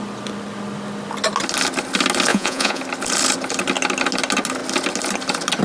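Wooden chopsticks rapidly tossing noodles in a ceramic bowl: a fast, uneven run of clicks and scrapes against the bowl that starts about one and a half seconds in and stops abruptly shortly before the end.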